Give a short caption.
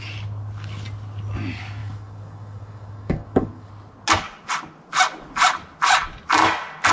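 A run of about ten sharp knocks of wood-building work, growing louder.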